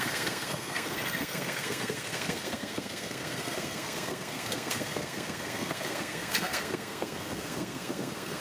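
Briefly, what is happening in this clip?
Roadside street noise with traffic, mixed with hot oil sizzling in a large wok (kadai) as masala vada fritters deep-fry; a few sharp metal clicks.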